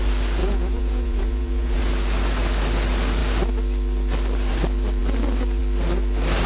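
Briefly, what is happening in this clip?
Steady electrical mains hum with a buzzy overtone and background hiss on the recording.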